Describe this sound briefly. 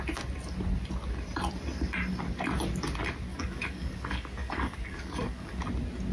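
A person chewing a mouthful of a chicken club sandwich with a breaded chicken fillet, close to the microphone: faint, irregular mouth clicks and soft crunches.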